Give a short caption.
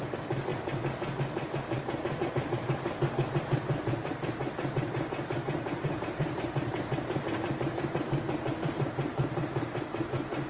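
CNY E960 embroidery machine stitching a design: a steady, rapid needle chatter throughout.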